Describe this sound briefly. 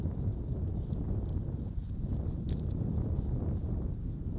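Wind buffeting the microphone.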